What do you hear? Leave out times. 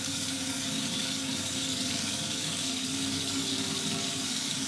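Hot water running steadily from a faucet into a stainless steel sink.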